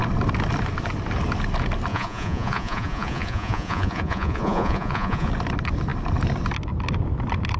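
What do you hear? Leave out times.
Off-road bicycle ridden over a bumpy grass and dirt course, heard from a handlebar-mounted camera: a constant irregular clatter of rattles and knocks from the bike and mount over a heavy rumble of wind and tyre noise.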